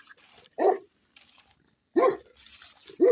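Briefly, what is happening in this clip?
Bully-type dog barking.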